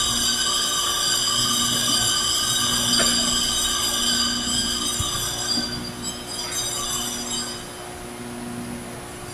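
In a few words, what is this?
bell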